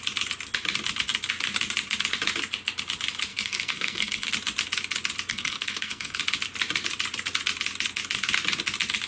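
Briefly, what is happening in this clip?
Fast, continuous typing on a Havit HV-KB366L mechanical keyboard: a rapid clatter of key clicks.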